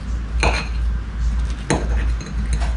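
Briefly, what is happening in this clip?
Metal fork clinking and scraping against a plate while cutting pieces of cooked fish.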